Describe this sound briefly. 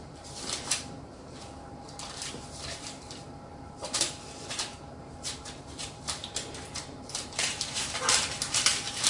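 Baking paper crinkling with light irregular taps and rustles as hands lift, weave and press strips of soft yeast dough into a lattice on a baking tray, over a faint steady hum.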